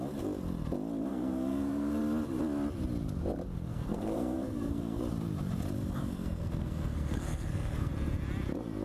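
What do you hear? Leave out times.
Kawasaki KX250F four-stroke single-cylinder motocross engine being ridden hard, its pitch repeatedly climbing under throttle and dropping at each shift or chop of the throttle.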